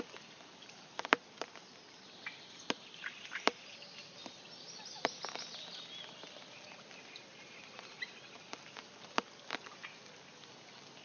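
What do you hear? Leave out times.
Light spring rain falling steadily.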